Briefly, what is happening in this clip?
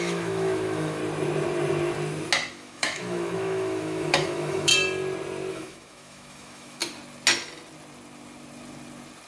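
A soy-sauce beef braise sizzling softly in a pot on a gas stove, a steady even hiss of the sauce starting to bubble.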